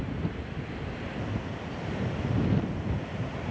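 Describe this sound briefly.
Wind buffeting the microphone over the steady wash of breaking ocean surf.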